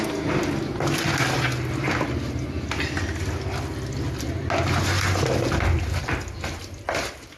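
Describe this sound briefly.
Chicken pieces being mixed by hand into a spice marinade in a bowl: irregular wet squelches with sharp clicks and taps against the bowl, over a steady low hum.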